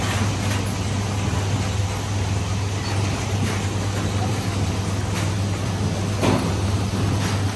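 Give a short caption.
Mandarin sorting machine running: a steady low hum under a constant rattle and rumble of mandarins rolling over the rollers and perforated grading screen, with a few louder knocks.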